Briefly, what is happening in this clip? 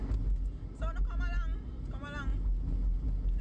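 Car road and engine noise heard from inside the cabin at highway speed.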